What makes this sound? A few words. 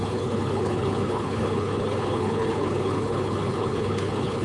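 machine hum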